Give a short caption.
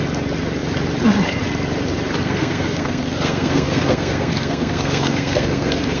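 Steady seashore ambience: a wash of sea and wind with a low steady hum underneath, and a few faint clicks of fishing tackle being handled.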